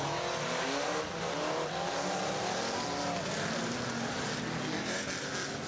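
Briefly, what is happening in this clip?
Several banger-racing cars' engines revving hard together as the pack races round a wet oval, many engine notes rising and falling over one another.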